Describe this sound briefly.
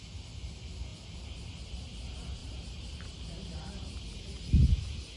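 Insects chirping in a steady high drone.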